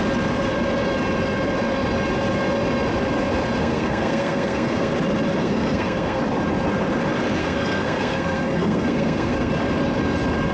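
Freight train of tank cars rolling past at steady speed: continuous wheel and rail rumble with clickety-clack, and a steady high squeal held throughout.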